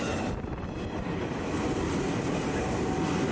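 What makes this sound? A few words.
level crossing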